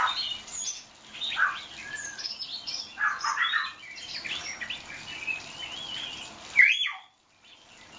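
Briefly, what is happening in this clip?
Caged songbirds chirping and calling, many short notes overlapping.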